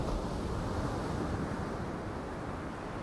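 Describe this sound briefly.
Storm surf breaking and rushing against the shore, with wind.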